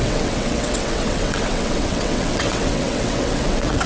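A few faint, scattered computer keyboard keystrokes over near-silent room tone, including a quick pair of clicks past the halfway point.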